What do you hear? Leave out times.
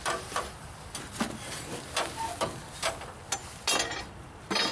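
A steel band-saw blade being handled and fitted onto a portable sawmill's band wheels: an irregular run of metallic clinks, clanks and short scrapes as the flexible band knocks and rubs against the wheels and housing.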